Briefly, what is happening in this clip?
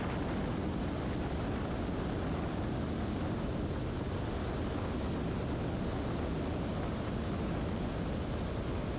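Steady, loud rush of airflow over the microphone of a camera mounted outside the cockpit of an engineless Schweizer 1-23 sailplane in gliding flight.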